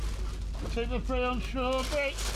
Outdoor Market Voices - Tewkesbury, Gloucestershire, UK
A short glimpse into the market atmosphere of traders and customers. Recorded with a Mix Pre 3 and 2 Beyer lavaliers.
England, United Kingdom, 11 August 2019